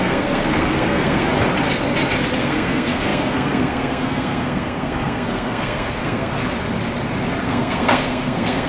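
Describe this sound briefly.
Steady rumbling noise of storm wind and heavy seas heard aboard an oil tanker in a gale.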